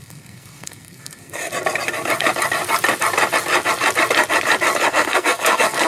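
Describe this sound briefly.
Boiled eggs frying in hot oil in a pan over a campfire.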